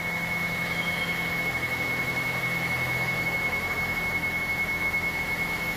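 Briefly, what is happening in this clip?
Plastic injection molding machine running steadily: a continuous mechanical hum with a thin, high whine held throughout and no distinct clunks.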